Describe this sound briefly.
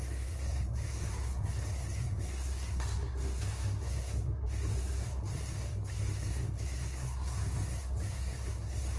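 Aerosol spray can of 1K lacquer hissing in repeated passes with short breaks between them, over a steady low hum.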